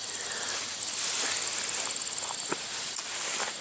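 Insects trilling steadily in a high, rapidly pulsing note that breaks off briefly twice, over soft footsteps of someone walking, with one sharp click about three seconds in.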